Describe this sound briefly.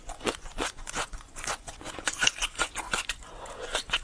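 Frozen foam ice being bitten and chewed, a dense run of crisp crunches and crackles in quick, irregular succession.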